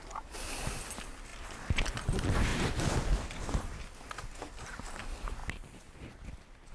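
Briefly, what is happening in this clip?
Footsteps crunching irregularly on a leaf-strewn dirt road.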